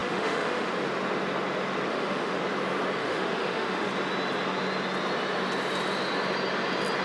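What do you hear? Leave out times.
Jet airliner engines running at taxi power.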